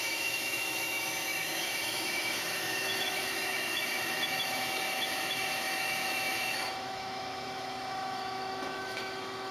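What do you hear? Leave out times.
Citizen L20 CNC Swiss lathe's subspindle spinning at 3500 RPM, a steady high whine with several tones.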